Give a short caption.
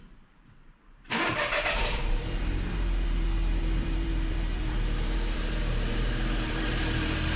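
Car engine starting: a few faint clicks.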